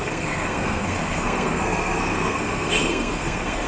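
Steady rumble of street traffic, with vehicle engines running close by, and one short sharp clack about two and a half seconds in.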